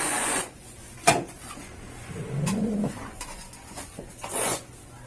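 Cat in heat giving low, short moaning calls twice, with rustling noises and a single click between them.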